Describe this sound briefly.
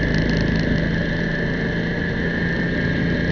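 Abarth race car's engine heard from inside the cockpit, running hard at high revs with a steady high whine above the engine note.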